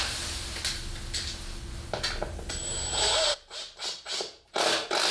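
Rubbing and scraping handling noises over a low shop hum that drops out about three and a half seconds in. Near the end come a few short scraping strokes as screws are tightened by hand from underneath into the glued plywood transom.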